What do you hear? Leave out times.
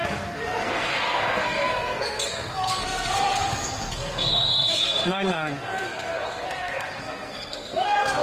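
Indoor volleyball play in a large gym: players' voices calling out, the ball being struck several times, and brief high-pitched squeaks, all with the echo of a large hall.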